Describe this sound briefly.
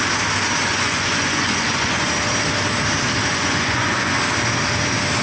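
Glass-bottle filling line running: the rotary bottle table and slat-chain conveyor give a steady mechanical whir with a constant hum and a thin high whine.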